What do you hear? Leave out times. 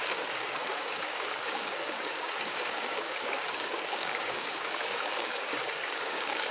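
Natural running water flowing steadily: a constant hiss with small splashes and trickles scattered through it.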